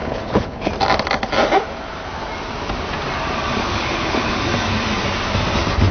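Cardboard box handling: a few knocks and scrapes, then a long steady scraping hiss of a cardboard lid sliding off its box, growing slightly louder as it goes.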